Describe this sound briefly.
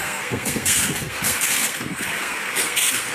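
Automatic form-fill-seal pouch packing machine running: a steady hum under a rhythmic clatter of clicks and clacks as the pneumatic sealing jaws cycle.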